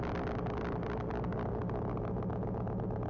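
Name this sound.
drone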